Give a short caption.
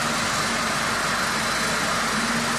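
Fully automatic macaroni production line running: the extruder's electric motors, die cutter and conveyors give a loud, steady mechanical drone with a constant hum.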